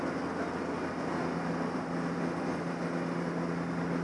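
Diesel engine drone of asphalt-laying machinery, with an Ammann double-drum roller compacting fresh asphalt; a steady low hum under engine noise.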